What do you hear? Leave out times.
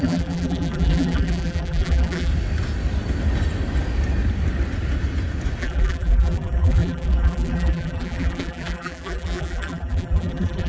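Great Lakes Central diesel locomotive's multi-chime air horn sounding its grade-crossing warning.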